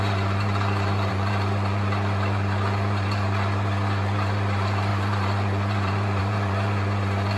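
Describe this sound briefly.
Optimum TU 3008G metal lathe running steadily with a constant hum, its spindle and chuck turning at about 120 RPM on the lowest speed of its original belt setting.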